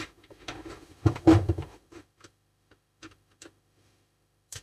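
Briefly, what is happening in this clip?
Workbench handling noise: scattered clicks and knocks as a plug, a screwdriver and a large angle grinder are set down and moved on a wooden bench.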